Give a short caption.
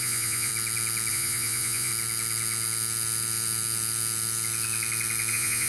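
Cycplus AS2 Pro Max mini electric tyre pump inflating a motorcycle tyre.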